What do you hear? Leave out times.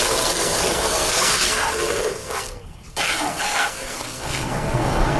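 Garden hose spraying water onto a minivan's body, a rushing hiss of spray with splashing that varies as the jet moves.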